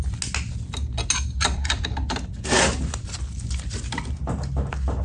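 Light metallic clicks and ticks of a combination wrench working the gearbox drain bolt, which is being installed with a new crush washer. A brief rasp comes about three seconds in.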